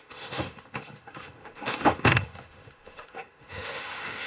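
Trading-card packaging being handled and opened by hand: a string of knocks, clicks and rustles, then about a second of steady rasping noise near the end.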